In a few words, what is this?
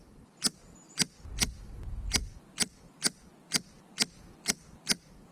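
bullet impact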